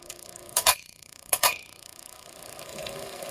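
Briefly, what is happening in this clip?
Hammer striking a steel center punch on aluminum plate.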